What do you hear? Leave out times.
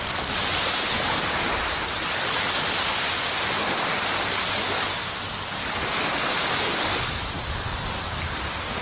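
Small waves washing up a sandy shore and breaking.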